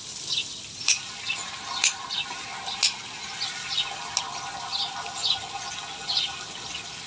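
Scissors snipping leaves off a bougainvillea cutting: four sharp snips roughly a second apart in the first half, over faint, repeated high chirping.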